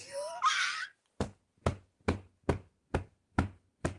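A brief vocal sound with a rising pitch, then seven sharp, evenly spaced knocks, a little over two a second.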